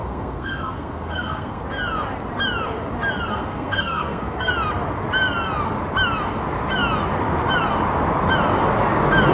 Contención Island Day 26 outer west - Walking to the sounds of Contención Island Day 26 Saturday January 30th
The Drive Westfield Drive Elmfield Road Richmond Mews
The small estate
no pavements
neat modernity
Cars pulse along the road behind me
A sparrowhawk
mobbed by a Herring Gull
circles
spins away
to drop into an old tree